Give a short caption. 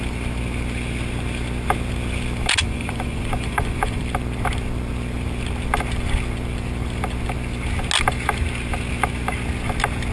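Mountain bike ridden over a rough forest trail: a steady low rumble with frequent small clicks and rattles, and four loud sharp knocks spread through.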